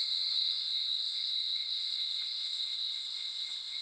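Steady, high-pitched chorus of night insects such as crickets, droning without a break.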